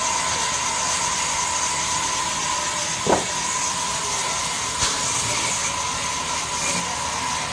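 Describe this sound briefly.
Sawmill band saw running steadily.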